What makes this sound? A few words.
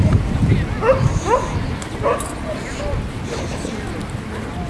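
dog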